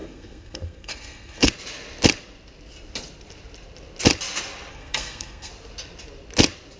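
Airsoft guns firing single shots: four sharp, loud cracks, the first two close together and the others about two seconds apart, with fainter clicks in between.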